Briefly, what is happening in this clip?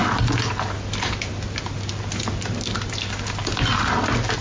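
Hands squeezing and kneading soaked, mushy bar soap: irregular soft squelches and crackles of the wet soap paste between the fingers.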